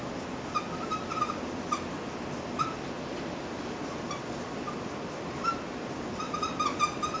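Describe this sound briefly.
Dry-erase marker squeaking on a whiteboard as words are written: short, high squeaks scattered through.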